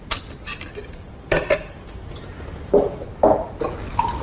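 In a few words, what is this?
cocktail shaker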